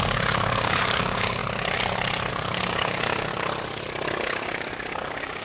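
Polikarpov I-16 fighter's radial engine and propeller running at takeoff power as the plane lifts off and climbs away, the steady engine note gradually fading.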